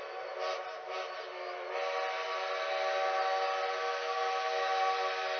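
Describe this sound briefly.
Steam locomotive No. 11's chime whistle blowing a chord of several notes.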